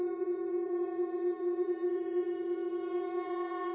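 A conch shell (shankha) blown in one long, loud, steady note at a single pitch.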